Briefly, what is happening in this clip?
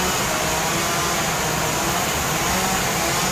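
Falling water of a waterfall and a cascade over a small stone weir: a steady, loud rush.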